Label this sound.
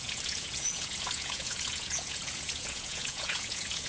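stream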